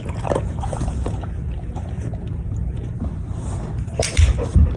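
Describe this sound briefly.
Large black dog panting.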